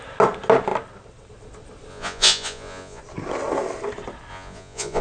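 Light clicks and knocks of plastic and metal parts being handled on a bench: the opened Proxxon IBS/E's housing, switch and brushed DC motor. There are a handful of sharp clicks, two close together near the start and two more a couple of seconds in, with a brief soft rustle about three and a half seconds in.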